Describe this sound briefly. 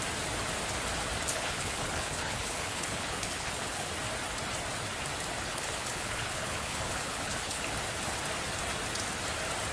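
Steady rain falling on a surface: an even hiss with now and then a sharper drop hit.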